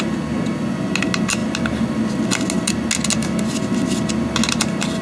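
Irregular small clicks and ticks of a screwdriver turning an adjustment screw in a 3D-printed plastic block, with the plastic parts handled in the hand, over a faint steady hum.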